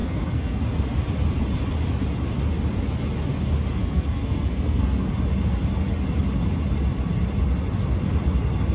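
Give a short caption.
Freight train of tank-container wagons rolling past at steady speed.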